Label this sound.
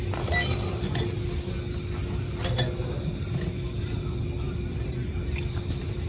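metal clinks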